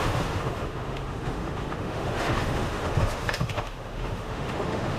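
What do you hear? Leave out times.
Hummer H3T Alpha's V8 crawling slowly in four-low through a muddy rut, a low engine rumble mixed with the noise of the tyres working through mud. Wind noise on the microphone.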